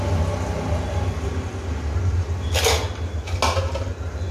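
Kitchen handling sounds over a steady low hum: two sharp knocks of metal cookware about three seconds in, a fainter one near the end.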